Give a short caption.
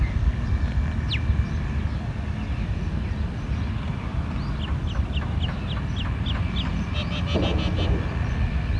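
Small birds chirping and calling here and there.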